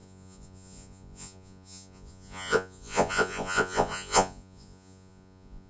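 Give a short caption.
Small plastic air-valve adapters being handled and fitted together by hand: scattered faint clicks.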